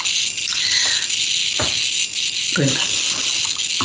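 A pause with a steady faint hiss, broken by a single sharp click a little under two seconds in, then one short spoken word near the end.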